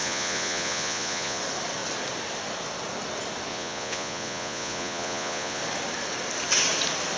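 Steady rushing background noise of the exhibition hall, with a small click about three and a half seconds in and a short, sharper knock near the end.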